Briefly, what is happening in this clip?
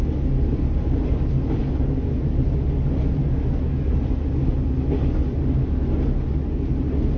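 KiHa 47 diesel railcar running along the line: a steady diesel engine drone under the wheel and rail rumble.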